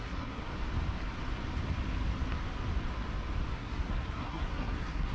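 Wind buffeting the camera microphone: a steady, fluttering low rumble.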